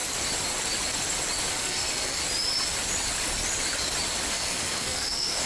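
Outdoor ambience: a steady hiss under a faint, evenly repeated high insect chirp, with two short bird chirps about two and a half and five seconds in.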